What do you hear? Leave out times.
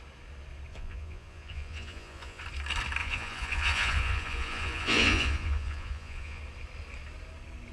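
Caterpillar 320E excavator stockpiling stone: its diesel engine runs steadily.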